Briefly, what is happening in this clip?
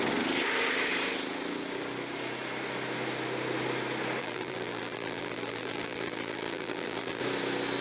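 Gasoline engine of a Wood-Mizer LT15 band sawmill running steadily.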